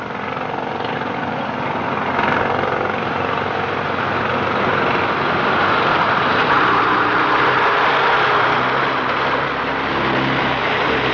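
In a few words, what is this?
heavy machinery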